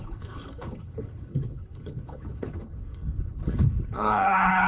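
Wind buffeting the microphone, with scattered light knocks as a heavy spinning rod is pumped and wound against a big amberjack. Near the end comes a loud, drawn-out buzzing tone about a second long.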